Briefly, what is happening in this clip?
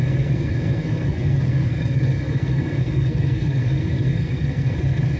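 Steady low rumble of a car driving along a road, engine and tyre noise at an even speed, with a faint steady high tone over it.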